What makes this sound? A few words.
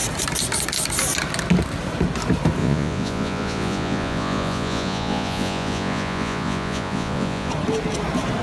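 spray can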